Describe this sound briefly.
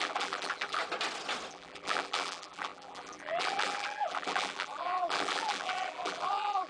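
Lowrider cars hopping on hydraulic suspension, with rapid clacks and bangs of the front ends slamming and bouncing.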